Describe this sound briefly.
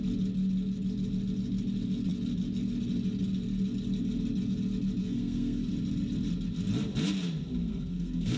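Classic Formula 1 car engine idling.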